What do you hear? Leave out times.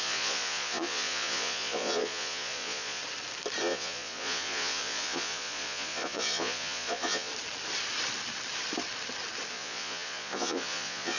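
Onions, green chillies and peas sizzling in hot oil in an aluminium pot.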